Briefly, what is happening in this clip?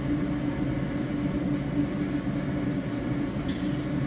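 Sakura Tissue-Tek Prisma Plus automated slide stainer running: a steady machine hum with a low drone, and scattered short clicks.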